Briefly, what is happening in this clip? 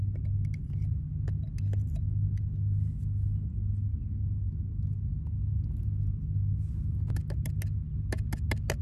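Metal prying tool tapping and scraping against oyster shells on a rock, in irregular clusters of sharp clicks, over a steady low rumble.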